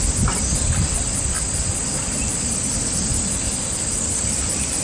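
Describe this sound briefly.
Steady high-pitched chorus of insects such as crickets.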